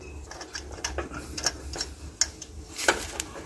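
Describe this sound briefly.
Hand tools clicking and clinking on metal engine parts around the belt pulleys.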